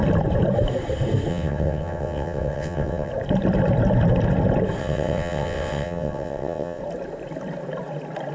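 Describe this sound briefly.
Scuba diver breathing through a regulator underwater, in a slow cycle.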